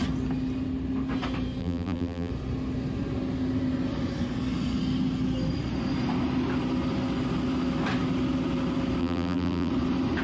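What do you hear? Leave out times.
Diesel engine of a JCB JS220 tracked excavator running steadily under working load, a constant hum.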